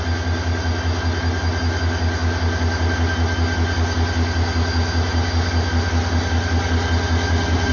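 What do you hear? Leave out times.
Diesel passenger locomotive's engine running with a loud, rapid low throb and steady tones above it, growing louder as the locomotive draws closer.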